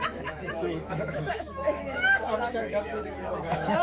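Several people talking over one another in lively group conversation, with a steady low hum underneath.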